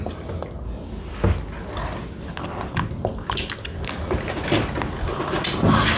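Children biting into and chewing Magnum chocolate-coated ice cream bars: wet mouth sounds with scattered short, sharp cracks of the chocolate shell.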